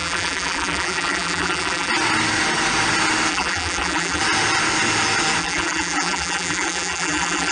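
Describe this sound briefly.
Lienhard rose engine lathe taking a cut: a steady power-tool whir and hiss from its motor-driven cutter as it works the piece.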